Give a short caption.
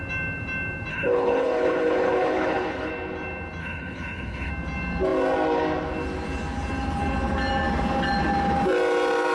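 Grade-crossing bell ringing rapidly while an approaching BNSF diesel freight locomotive sounds its multi-note air horn in a series of blasts.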